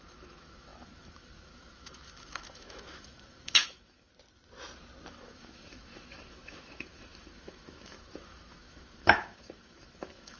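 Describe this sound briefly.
Close-up chewing and mouth sounds of someone eating, with scattered small clicks of a fork against dishes.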